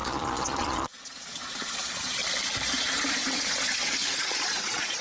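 Water running and splashing into a plastic reservoir barrel; about a second in it cuts off suddenly and a softer trickle of water fades in, then fades out near the end.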